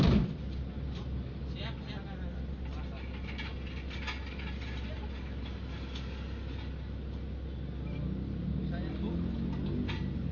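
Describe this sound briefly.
Muffled voices and scattered knocks and clatter as a patient on a stretcher is unloaded from the back of an ambulance, over a steady low hum.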